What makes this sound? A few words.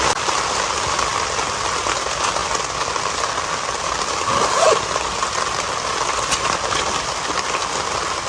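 rain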